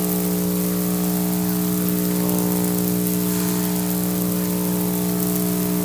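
Steady electrical hum with a layer of hiss: the recording's background noise. It is a low buzzing tone with several higher overtones, holding level without change.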